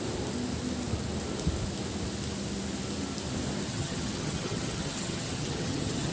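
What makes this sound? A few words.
rain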